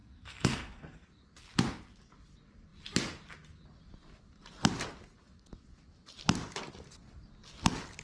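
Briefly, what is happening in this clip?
A bat striking tossed balls over and over in soft-toss batting practice.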